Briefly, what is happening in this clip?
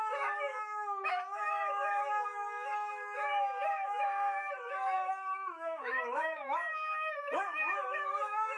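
Two huskies howling together: long drawn-out howls that waver in pitch and overlap, with only brief breaks for breath.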